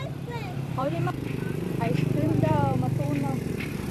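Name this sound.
motorcycle engine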